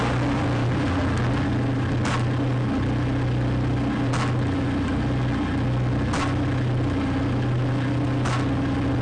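Engine-like idle hum from the soundtrack of a concept-car dashboard demo, played through the hall's speakers: a steady low drone, with a short sharp tick about every two seconds.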